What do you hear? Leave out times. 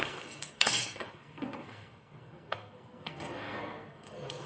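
Kitchen handling noises: irregular clinks, rattles and rustling as containers and packets of dry fruits are taken out and handled.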